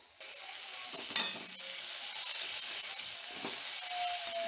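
Chopped vegetables with tomato sizzling steadily in oil in a metal kadai as they are stirred with a flat spatula. The spatula knocks once on the pan about one and a half seconds in.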